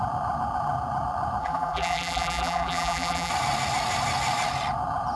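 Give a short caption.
RC truck's small electric motor and gearbox whining steadily as it pushes through mud.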